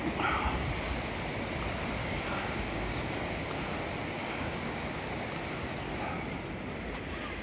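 The River Usk in spate, fast floodwater rushing under and past a bridge as a steady, even rush. A brief louder sound comes about half a second in.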